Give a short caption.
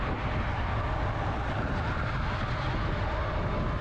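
Steady, loud wind and road rumble on the microphone of a moving scooter.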